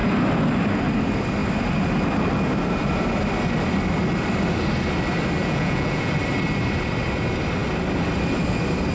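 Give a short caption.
Airbus A320's twin jet engines at takeoff thrust.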